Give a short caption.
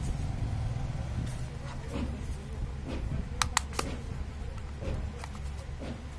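Sharp plastic clicks and snaps as the back cover of a JioPhone F320 feature phone is unclipped and pried off.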